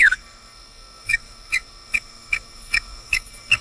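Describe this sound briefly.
Osprey giving alarm calls while defending.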